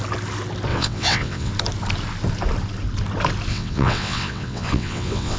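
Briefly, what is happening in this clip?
Steady low hum of a bass boat's electric trolling motor, with scattered sharp clicks and taps on top.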